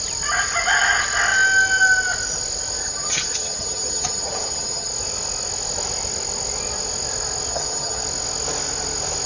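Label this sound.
rooster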